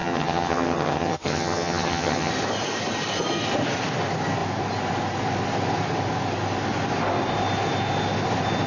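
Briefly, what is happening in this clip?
Sawmill machinery, including a chain-driven roller conveyor, running with a loud, steady din.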